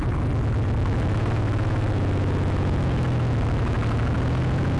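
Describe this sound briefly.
Suzuki M109R (VZR1800) V-twin idling with a steady low beat.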